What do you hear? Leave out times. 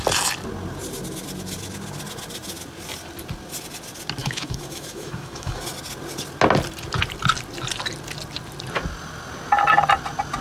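Kitchen prep handling sounds: scattered sharp knocks and clicks of utensils and dishes.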